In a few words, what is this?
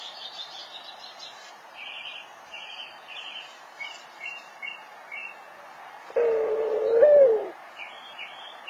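dove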